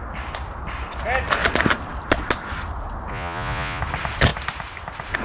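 Airsoft guns firing: sharp cracks, a quick cluster about one and a half seconds in, two louder single shots soon after, and another single shot a little past four seconds.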